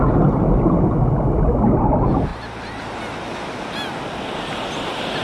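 Low underwater rushing noise that cuts off suddenly about two seconds in. It gives way to a faint wash of open water with a few faint bird calls.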